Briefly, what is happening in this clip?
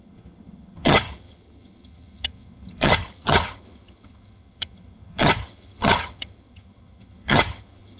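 Pistol shots fired one at a time in slow, unhurried fire.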